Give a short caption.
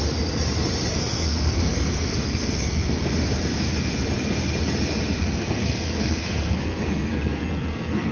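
Korail ITX-Saemaeul electric multiple unit passing through the station without stopping.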